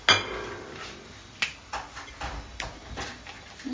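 Kitchen cookware clattering: one sharp, ringing clank of a pan or utensil about a third of a second in, then a few lighter knocks and clinks.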